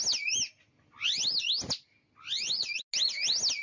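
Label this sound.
slow loris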